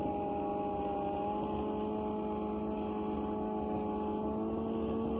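Drag-racing sport bike engines held at steady revs on the starting line before the launch, pitch creeping up slightly.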